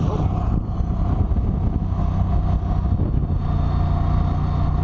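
44 hp Mud Buddy Sport V surface-drive mud motor running steadily at speed, pushing the boat across the water.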